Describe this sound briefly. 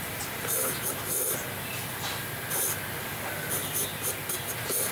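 Pencil scratching on sketchbook paper in many short, quick strokes.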